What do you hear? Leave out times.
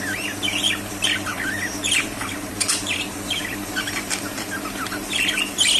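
Budgerigars chattering and warbling: a continuous stream of quick, varied chirps, broken by a few sharper, louder squeaks, over a faint steady hum.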